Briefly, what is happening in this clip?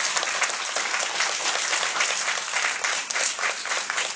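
Audience applauding, breaking out suddenly and holding steady.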